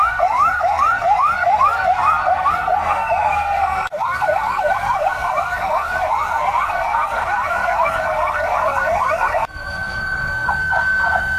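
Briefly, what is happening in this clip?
Many police vehicle sirens sounding at once as the convoy sets off.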